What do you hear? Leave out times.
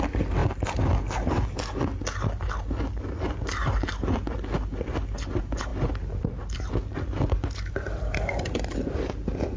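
Crisp, rapid crunching of purple refrozen crushed ice being bitten and chewed close to a lapel microphone, with a metal spoon scraping the ice in a stainless steel bowl.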